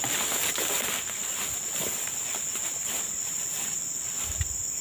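Forest insects droning steadily at a high pitch, with a loud brief falling sound just after the start and a few light clicks.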